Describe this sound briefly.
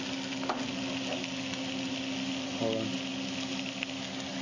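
Head-on shrimp, garlic and onion sizzling in butter in a nonstick wok, with a steady low hum underneath and a few clicks from a utensil on the pan.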